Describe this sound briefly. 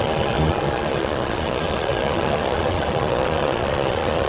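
CFM56 jet engines of a Boeing 737-800 running as the airliner rolls along the runway.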